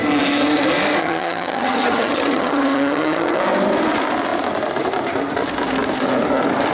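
Subaru Impreza rally car's engine revving up and down, its pitch rising and falling as it is driven hard around a tight cone course, with tyre noise underneath.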